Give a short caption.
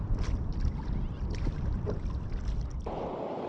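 Wind buffeting the microphone over water slapping and splashing beside a kayak as a hooked trevally is brought into a landing net, with scattered small clicks.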